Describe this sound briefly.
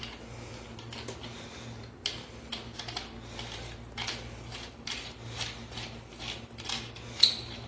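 Brass plumbing fittings and hand tools for a wall mixer tap being handled: light metal clicks and clinks, over a low steady hum.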